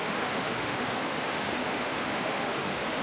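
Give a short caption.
Small woodland stream cascading over mossy boulders.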